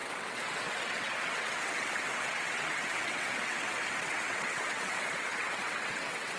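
Swollen river water rushing over rocks in a small rapid: a steady, loud rush of white water. The river is running high with a strong current.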